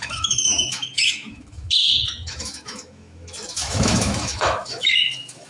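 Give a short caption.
A flock of budgerigars chirping in short, scattered calls, with wing flaps as birds fly between perches.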